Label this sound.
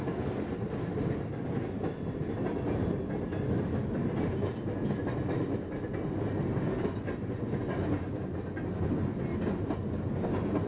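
train horn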